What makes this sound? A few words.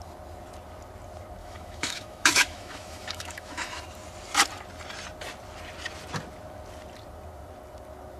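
scoop scraping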